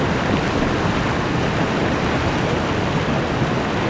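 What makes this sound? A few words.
river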